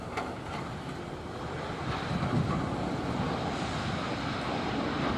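Airbus A320 jet engines rushing and rumbling as the airliner slows on its landing roll with spoilers raised. The noise swells about one and a half seconds in and peaks again near the end.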